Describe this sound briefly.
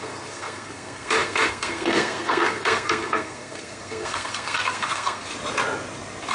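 Hard plastic clicking, creaking and rubbing as the front guard of a Yamazen YAR-DW15 circulator is twisted and unlatched by hand.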